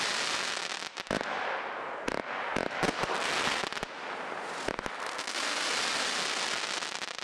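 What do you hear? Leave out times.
Weco Fata Morgana firework cake firing a run of shots.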